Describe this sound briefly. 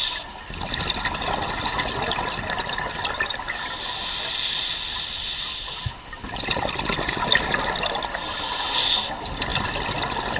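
Scuba regulator breathing underwater.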